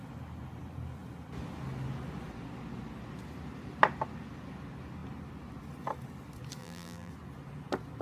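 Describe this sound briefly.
A few sharp clicks and taps of glass nail polish bottles being handled and set down on a tabletop.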